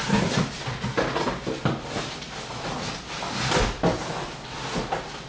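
Cardboard boxes being wrestled and set down: scraping and rustling with several dull knocks and thuds.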